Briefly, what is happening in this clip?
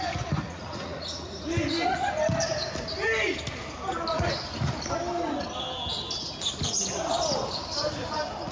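Volleyball game play in a large hall: the ball being struck and hitting the floor in sharp smacks scattered throughout, amid players' shouts and indistinct voices.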